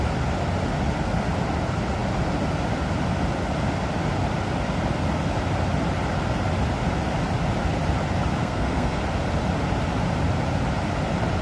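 Water pouring steadily over a small concrete spillway weir, a constant rushing with no change.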